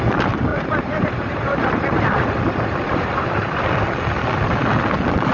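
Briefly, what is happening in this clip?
Wind rushing over the microphone of a camera on a fast-moving vehicle, mixed with road and traffic noise on the highway.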